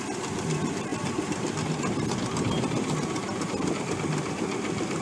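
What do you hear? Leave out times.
Cat amphibious excavator's diesel engine running while its pontoon track chains clank and rattle as it drives through the water. The noise grows louder and rougher.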